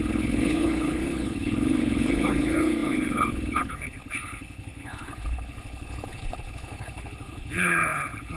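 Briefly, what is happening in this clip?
KTM 990 Adventure V-twin engine pulling hard in low gear up a steep rocky climb, its pitch rising and falling with the throttle.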